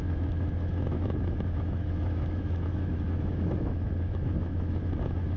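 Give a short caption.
A vehicle cruising at a steady speed: an even, unbroken drone of engine and road noise.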